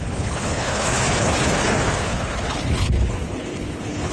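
Waves washing onto a beach, the noise swelling and fading, with wind on the microphone. About three seconds in there is a single knock, followed by a faint steady whine from the RC crawler's electric drive as it climbs onto driftwood.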